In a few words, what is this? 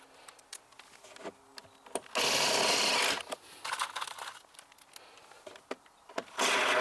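cordless drill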